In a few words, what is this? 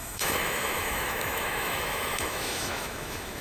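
torch lighter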